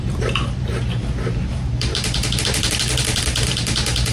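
Potato chips being chewed: rapid, dense crisp crunching from about two seconds in until just before the end, over a steady low hum.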